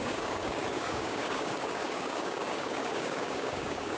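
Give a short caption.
Heavy rain falling steadily on an umbrella held overhead and on the surrounding fields and trees.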